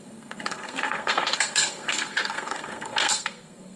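Wooden Jenga blocks falling one after another like dominoes on a wooden table: a fast run of small clacks lasting about three seconds, with a louder clack near the end.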